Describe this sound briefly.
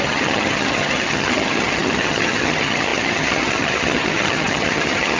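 Steady rushing of a shallow stream's running water.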